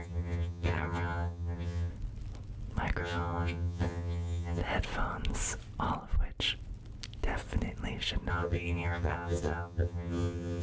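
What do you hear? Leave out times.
A man whispering close to the microphone in soft breathy phrases with short pauses, and a few sharp clicks between them.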